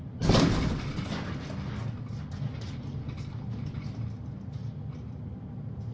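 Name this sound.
thump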